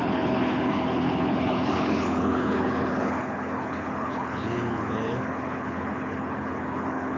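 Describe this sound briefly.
Tractor-driven canola thresher running at a steady speed: a constant machine drone from the engine and the spinning drum, pulleys and belts.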